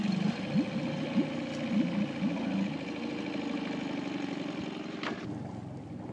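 Small tiller-steered outboard motor running steadily at low speed, pushing the boat along.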